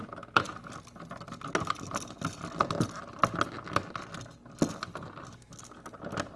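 Irregular clicking and rattling as a duplex receptacle and its wires are pushed into a plastic electrical box, the metal mounting strap and screws knocking against the box.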